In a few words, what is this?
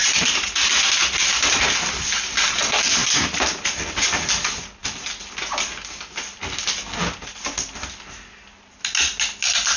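wrapping paper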